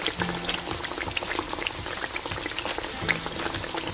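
Miniature pot of chicken and potato curry bubbling and popping as it simmers over a small flame: a steady hiss full of small irregular pops.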